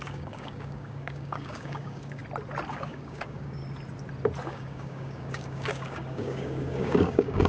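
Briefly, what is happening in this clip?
Ducks and geese calling on the water.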